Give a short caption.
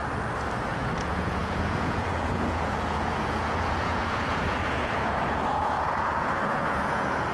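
Road vehicles passing one after another.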